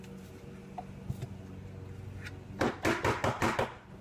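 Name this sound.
utensil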